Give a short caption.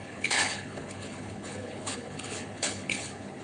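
Hand coating a cutlet in bread crumbs on a plate: soft rustling of crumbs with a few light clicks against the plate.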